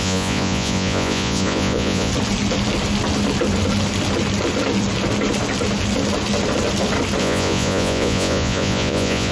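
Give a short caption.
Steady heavy rain falling on thick foliage and concrete, a continuous hiss dotted with countless small drop impacts.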